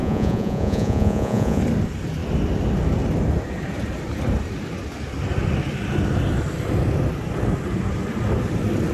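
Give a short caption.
Street traffic heard from a moving bicycle: cars and motorcycles running nearby, over a loud, uneven low rumble.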